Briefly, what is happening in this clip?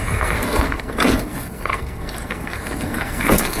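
Mountain bike rolling along a dirt singletrack: steady tyre and riding noise.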